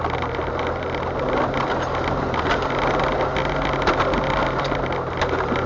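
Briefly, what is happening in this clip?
Jeep Wrangler's engine running under load while crawling up a dirt trail, heard from inside the cab. The engine note rises gradually.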